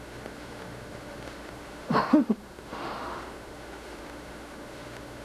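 A woman's short, embarrassed laugh about two seconds in, followed by a breathy exhale, over a faint steady hum.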